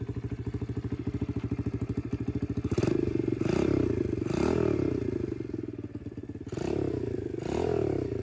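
XPRO 125cc dirt bike's single-cylinder four-stroke engine, freshly started and running cold at half choke, idling with a steady pulse. It is revved with two bursts of throttle blips, about three and seven seconds in, each rising and falling before it drops back to idle.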